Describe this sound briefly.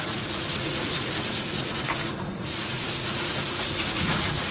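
Hand-colouring on paper: rapid back-and-forth rubbing strokes of an art medium against the sheet.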